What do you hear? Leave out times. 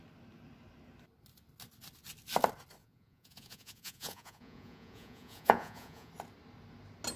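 Chef's knife cutting an onion on a wooden cutting board.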